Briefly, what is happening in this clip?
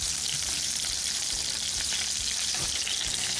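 Hot refined oil sizzling steadily in a kadai around gram-flour-coated, chicken-stuffed pointed gourds (potol) frying to brown, with a few faint clicks.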